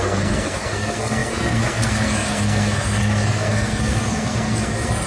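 Steady low rumble of distant vehicles, with a steady low hum under it and no train passing.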